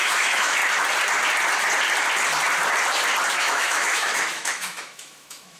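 A small audience applauding, a steady patter of many hands that dies away about four and a half seconds in, with a few last scattered claps.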